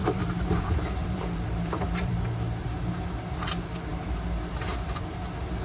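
A feeder rat's claws scratching and scrabbling lightly over paper towel and the enclosure's wooden walls: a few faint scratches and clicks over a steady low hum from a fan.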